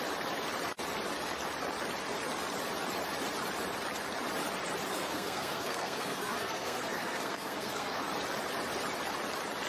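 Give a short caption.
Heavy rain falling steadily, an even hiss of countless drops.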